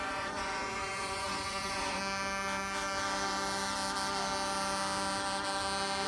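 Truck air horns blaring steadily together, several held tones at once, getting slightly louder toward the end.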